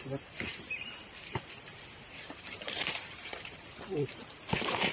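Steady high-pitched chorus of insects. A single sharp click about three seconds in, and a few softer knocks and rustles near the end.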